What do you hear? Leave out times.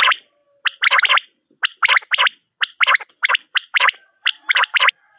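Quail (batair) calls from a hunting call recording.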